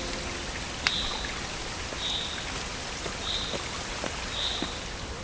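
Water of a small waterfall trickling, a soft steady rush, with a bird repeating a short high chirp about once a second.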